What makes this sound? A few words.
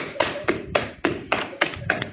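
hands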